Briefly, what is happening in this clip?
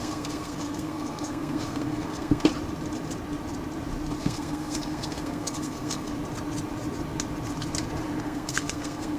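Thin origami paper rustling and crinkling faintly as fingers pinch and shape a folded paper frog, with scattered small crisp ticks and soft patches of rustle.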